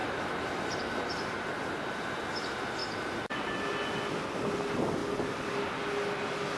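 Railway station ambience under a train shed: a steady noise with standing VR electric trains humming. About halfway through, the sound drops out for an instant and the hum comes back at a lower, steady pitch.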